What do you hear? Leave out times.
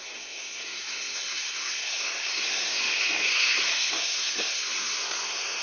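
A couple of sharp clicks.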